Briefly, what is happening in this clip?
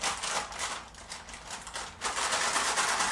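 Scattered clicks and rustles of a plastic bag and kitchen dishes being handled during food preparation.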